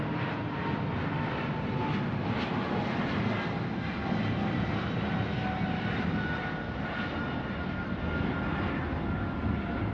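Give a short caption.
Twin-engine jet airliner's engines at takeoff power as it climbs out and passes.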